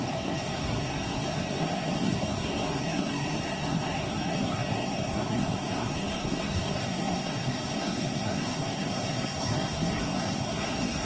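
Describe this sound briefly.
Airbus A320's auxiliary power unit running on the ramp: a steady turbine roar with several high, even whining tones over it.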